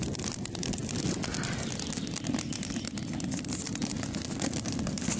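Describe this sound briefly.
Wood fire of small twigs and sticks burning briskly inside a stacked-stone oven, crackling steadily over a constant rush of flame.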